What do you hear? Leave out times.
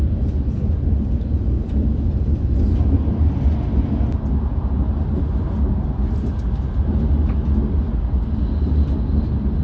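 Cabin noise of a Tohoku Shinkansen Hayabusa bullet train running at high speed, about 310 km/h: a steady low rumble and rush.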